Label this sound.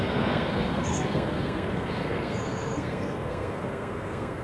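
crow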